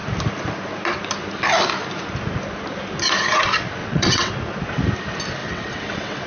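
A spoon stirring thick chicken gravy in an aluminium pressure cooker, scraping and clinking against the pot's metal side in a handful of irregular strokes.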